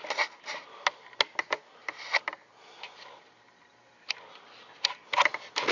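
Scattered light clicks, taps and rubbing of handling noise, busiest near the start and again near the end, with no steady machine sound.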